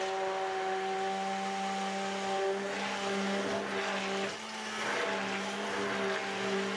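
Hand-held stick blender running steadily in a bowl of sponge-cake batter as flour is poured in, its motor whine dipping briefly about four and a half seconds in.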